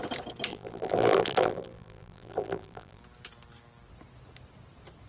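Wire harness and small plastic connectors being handled: rustling and light clicks of wires and plastic, loudest about one and a half seconds in, then a few faint clicks with one sharp tick near the middle.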